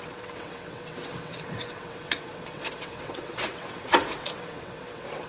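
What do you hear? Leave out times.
Light clicks, knocks and rubbing of hands handling the transmission wiring harness connector: cleaning the socket and fitting the plastic connector into the transmission case. A faint steady hum runs underneath.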